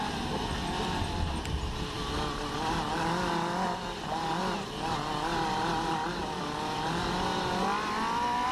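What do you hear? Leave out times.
Suzuki GSX-R 600 inline-four motorcycle engine driving an off-road buggy, its revs rising and falling as the throttle is worked over rough grass, over a low rumble.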